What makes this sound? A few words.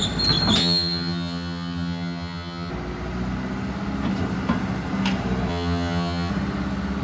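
excavator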